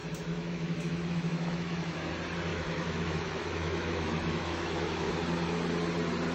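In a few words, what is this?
fan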